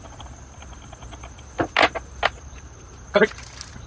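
Small steel bolts being handled against the damper and workbench: faint ticks, then a few sharp metallic clicks and clinks. The loudest comes about two seconds in, with another pair about a second and a half later.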